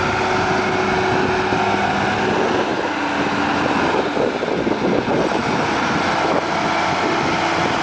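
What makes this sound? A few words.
forklift engine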